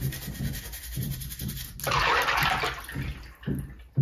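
Keycaps being scrubbed with a toothbrush and rinsed in a sink of water: soft rubbing strokes, then a loud slosh of water about two seconds in, lasting about a second, and a few small knocks of plastic near the end.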